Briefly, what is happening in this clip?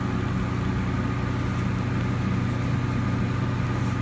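Steady low mechanical hum with a faint hiss, holding at an even level throughout.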